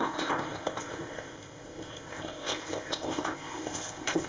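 Small letter-game tiles clicking against each other and the tabletop as hands slide and pick them up: scattered light clicks, thinning out in the middle and picking up again in the second half.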